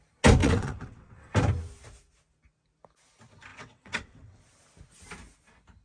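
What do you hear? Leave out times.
Toilet compartment door in a boat cabin being opened and shut.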